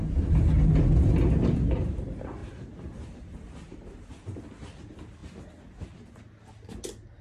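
A door being opened: a couple of clicks, then a low rolling rumble for about two seconds that fades into quiet room tone. There is a single sharp click near the end.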